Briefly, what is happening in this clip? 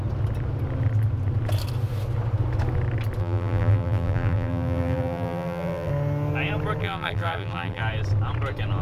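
A Mazda RX-8's two-rotor Renesis rotary engine heard from inside the cabin while driving.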